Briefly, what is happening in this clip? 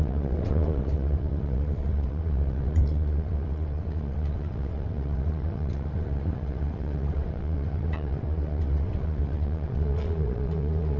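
E5 series Shinkansen running at speed, heard inside the passenger cabin: a steady low rumble.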